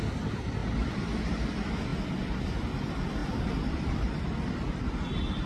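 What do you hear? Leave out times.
Steady road traffic at a busy city intersection, with car and truck engines running close by.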